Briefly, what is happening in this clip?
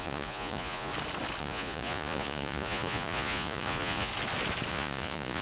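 Wind rushing over a bike-mounted camera's microphone, with tyre and road noise from a racing bicycle at speed.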